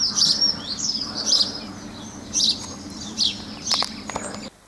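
Small wild birds chirping and twittering in short, high-pitched phrases over a low steady hum, with a couple of sharp clicks near the end before the sound cuts off suddenly.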